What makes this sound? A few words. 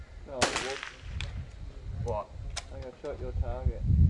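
rifle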